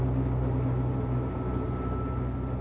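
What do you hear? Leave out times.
Cab sound of the Beh 2/4 no. 72 electric rack railcar climbing steadily at 24 km/h in rack mode: its traction motors and rack drive make a steady hum with several held tones.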